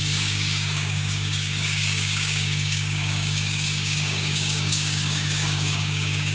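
Industrial walnut-cracking and sorting line running: a steady motor hum under a continuous rattling hiss of cracked walnut kernels and shell moving through the machinery.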